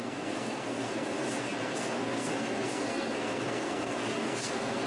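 Steady low hum of a walk-in cooler's refrigeration unit, with a few faint short scrapes of a knife working the hide off a hanging deer carcass.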